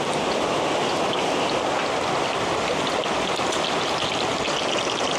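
Hot oil sizzling steadily with many small crackles: lemongrass fritters stuffed with chicken frying.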